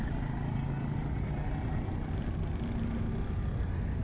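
Street traffic: motor vehicle engines running steadily as a continuous low rumble.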